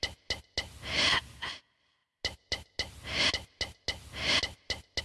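Beatboxing track: sharp mouth clicks and snares set against long, breathy inhaling swells, in a rhythmic pattern that repeats after a brief break about two seconds in.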